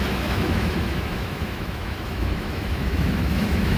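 Wind noise on the microphone, a steady low rumble, with the wash of ocean surf behind it.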